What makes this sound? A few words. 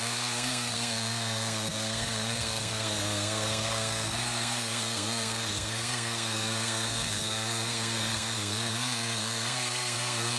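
tiller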